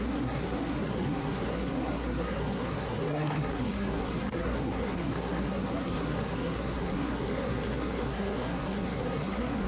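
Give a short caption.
Steady low hum of room tone.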